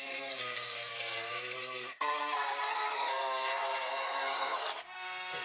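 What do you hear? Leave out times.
A few light knocks.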